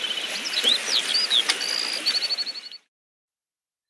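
Small birds chirping in short sweeping calls, with a rapid trill about two seconds in, over a steady rush of flowing water. All of it cuts off suddenly about three seconds in.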